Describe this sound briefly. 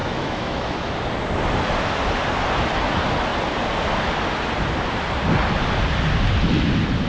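Steady rushing of the Skógá river's falling and flowing water.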